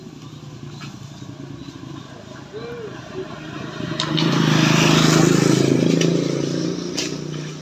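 A small engine runs low and steady, then a motor vehicle passes close by on the road. Its engine grows loud about three and a half seconds in and fades away about three seconds later.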